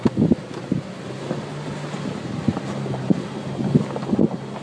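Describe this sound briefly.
Nissan Xterra SUV crawling over a rough, rocky dirt road, its engine a low steady hum.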